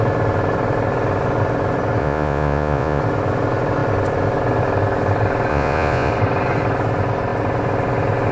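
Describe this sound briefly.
Steady hum and rushing noise of a kitchen stove and a wok of boiling water cooking noodles.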